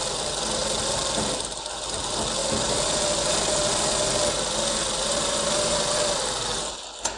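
Electric sewing machine running steadily, stitching a printed trim border onto fabric, with a steady hum; it stops shortly before the end, followed by a few light clicks.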